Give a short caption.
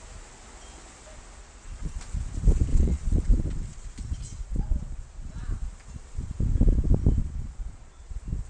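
Gusts of strong storm wind blowing against the microphone.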